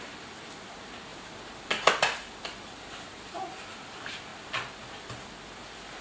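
A short clatter of kitchenware: three or four sharp knocks close together about two seconds in, followed by a few faint, scattered taps and clicks.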